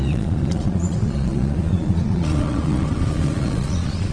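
Outdoor ambience: a steady low rumble with a few faint, short bird chirps. About halfway through, a faint hiss and a faint hum join in.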